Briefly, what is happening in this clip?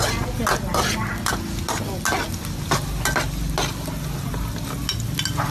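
Garlic and chopped chili stir-fried in a stainless steel wok.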